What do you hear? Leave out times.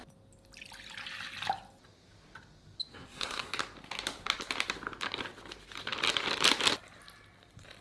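Kitchen handling sounds.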